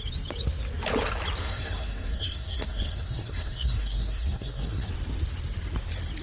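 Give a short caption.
A steady, high-pitched insect trill that pulses quickly.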